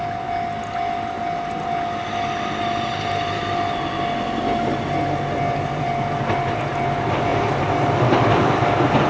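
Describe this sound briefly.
Izuhakone Railway Daiyuzan Line electric train passing, its wheels clicking over the rail joints.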